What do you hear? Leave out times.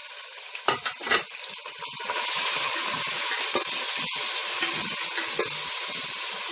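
Chopped tomatoes frying with browned onions in hot oil in a metal pot, sizzling steadily while a steel spoon stirs and scrapes the pot.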